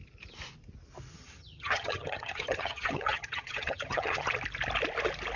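A hand splashing and churning through a plastic tub of water, fishing around for a toy. The splashing starts about one and a half seconds in and goes on as rapid, continuous sloshing.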